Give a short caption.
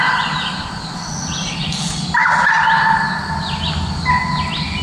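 Birds and insects.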